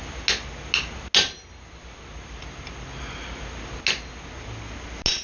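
Hammer striking a hand-held hot chisel on a glowing steel bar on an anvil, five sharp blows: three in quick succession, then two more spaced out, as the blacksmith cuts into the hot bar to split it for fork tines.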